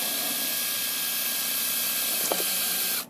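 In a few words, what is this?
drill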